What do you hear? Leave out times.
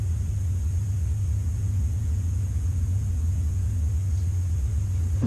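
Steady low rumble of room or background hum.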